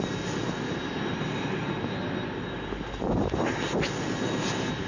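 Voyager diesel multiple unit drawing slowly into the platform, its underfloor diesel engines running with a steady drone. A few loud thumps come about three to four seconds in.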